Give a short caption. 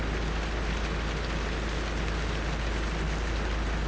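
Heavy rain falling steadily, with a constant deep rumble underneath.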